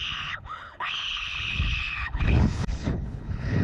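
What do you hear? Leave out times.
Riders on a slingshot ride screaming, with two long high-pitched shrieks, as they are flung into the air.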